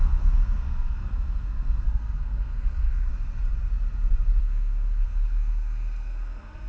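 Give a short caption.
2015 Jeep Grand Cherokee EcoDiesel's 3.0 L V6 turbodiesel, Stage 2 tuned with the DPF and EGR deleted, running under way with a deep exhaust rumble.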